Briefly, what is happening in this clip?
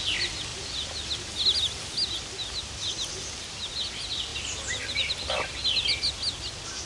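Chicks peeping continuously in rapid high cheeps, with a few longer falling peeps and a hen clucking softly now and then.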